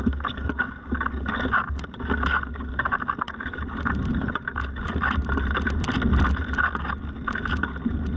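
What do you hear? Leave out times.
Mountain bike rattling over a rough forest trail.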